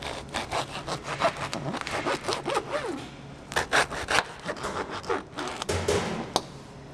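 Serrated bread knife sawing back and forth through a seeded bagel sandwich, a run of rough rasping strokes that stop about six and a half seconds in.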